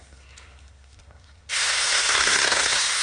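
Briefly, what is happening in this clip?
Saker 20-volt cordless electric mini chainsaw cutting through a small tree trunk, running in several bursts with quiet pauses in between.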